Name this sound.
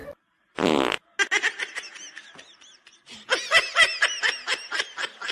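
laughter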